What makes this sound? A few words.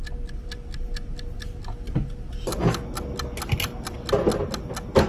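clicks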